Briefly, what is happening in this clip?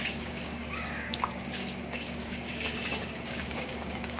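Garden hose spraying water over leafy plants: a steady hiss with scattered light patters, over a low steady hum.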